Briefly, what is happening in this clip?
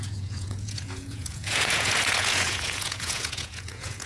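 Dry fallen mango leaves and twigs crackling and rustling under newborn puppies crawling through their nest.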